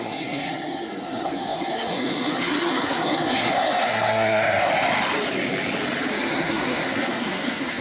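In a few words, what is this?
turboprop airplane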